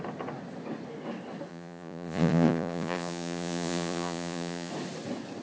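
Wind and rough sea rushing past a sailing yacht's deck in a near-gale. About two seconds in, a wave hits with a loud splash, and spray hisses across the deck for a couple of seconds.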